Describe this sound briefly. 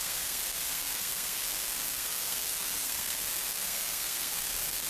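Steady hiss of recording noise, strongest in the high frequencies, with a faint low hum and a few faint short clicks.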